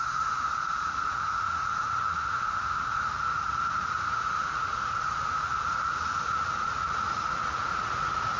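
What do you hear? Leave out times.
Chorus of Brood V periodical cicadas (Magicicada): a loud, steady, unbroken drone.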